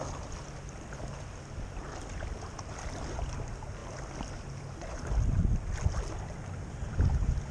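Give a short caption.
Wind buffeting the microphone over lapping shallow bay water.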